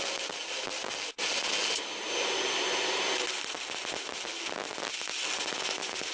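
Flux-core arc welding with 0.030 flux-core wire on 14 gauge steel from a Harbor Freight Titanium Multiprocess 200 welder: a steady crackling hiss broken by sharp, irregular pops of spatter. The arc cuts out briefly a little under one and a half seconds in, then picks up again.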